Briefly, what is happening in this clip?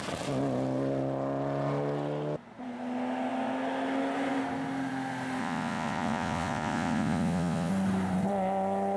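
Race car engines at full throttle on a hill climb, revving up through the gears with sharp drops in pitch at each upshift.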